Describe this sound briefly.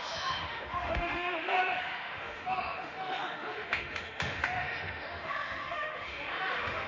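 Basketball being dribbled on a hardwood gym floor, with a string of short bounces, amid voices of players and spectators calling out in an echoing gymnasium.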